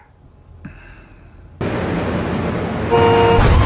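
Street traffic noise that starts abruptly about halfway through as a steady rush, with a car horn sounding once for about half a second near the end.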